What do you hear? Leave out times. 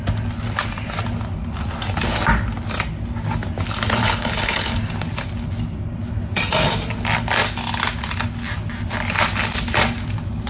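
A head of cauliflower being cut and broken into a smaller portion: scattered crisp snaps and cracks with crinkling, rustling handling in between, over a low steady hum.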